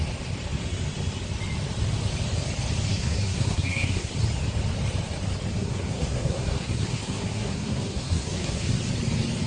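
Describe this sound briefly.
Steady city traffic on a rain-wet road: cars, motorbikes and a bus passing, engines rumbling low with tyres hissing on the wet asphalt, swelling and fading as each goes by.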